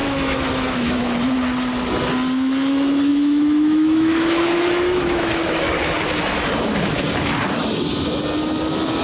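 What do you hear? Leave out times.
Formula Gloria single-seater's 1000 cc Yamaha engine running hard at racing speed.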